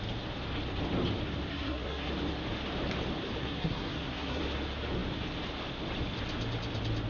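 Raft's boat motor running steadily with a low hum, under a steady rushing noise.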